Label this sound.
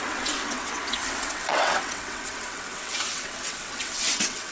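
bowl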